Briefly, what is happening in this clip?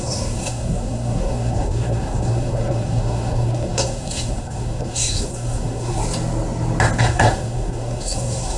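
Kitchen dishes and utensils being handled: light scrapes and clinks.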